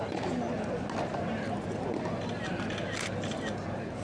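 Tennis ball struck by rackets in a practice rally: three sharp pops about a second apart, with a lighter click near the end.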